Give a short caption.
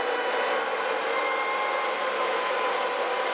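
Rally car's engine and drivetrain running at a steady speed, a constant drone with a whine that holds one pitch, heard from inside the stripped cabin.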